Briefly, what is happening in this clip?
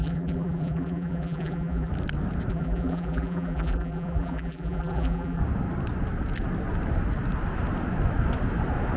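City street ambience: steady traffic noise with many scattered sharp clicks.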